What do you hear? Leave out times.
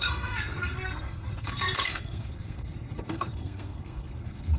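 A knife cutting on a wooden chopping board: a handful of separate, uneven knocks rather than a steady chopping rhythm, with a few clinks of crockery and cutlery among them.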